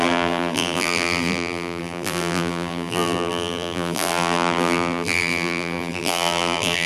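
Badminton rally: rackets smacking the shuttlecock every second or two, each sharp hit ringing briefly in the hall, with shoes squeaking on the court between shots.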